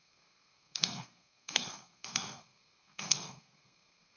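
Four faint, sharp clicks at a computer, unevenly spaced between about a half and three seconds in, over near silence.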